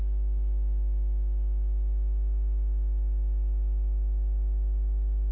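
Steady electrical mains hum picked up by the recording, one low tone with a stack of evenly spaced overtones, unchanging throughout.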